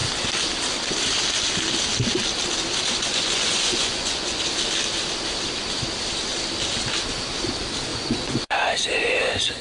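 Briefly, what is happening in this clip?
A man whispering quietly in short, broken phrases.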